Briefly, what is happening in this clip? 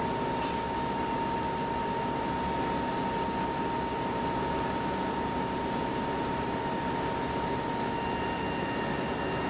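A 1994 TMC RTS transit bus cruising steadily, heard from inside the cabin: its Detroit Diesel Series 50 diesel engine and Allison VR-731 transmission run with a low rumble, under a steady high-pitched whine that holds one pitch throughout.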